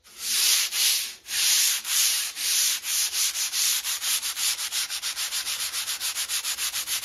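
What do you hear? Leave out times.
An antique crosscut saw's rusty steel blade being sanded by hand.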